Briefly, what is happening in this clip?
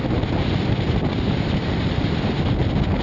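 Race car running at speed on a circuit, heard from a camera on its front bonnet: steady wind rushing over the microphone, with the engine running underneath.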